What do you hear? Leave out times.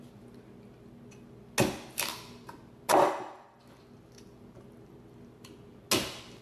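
Dishes and utensils clattering as they are handled: about a dozen separate clinks and knocks at irregular intervals.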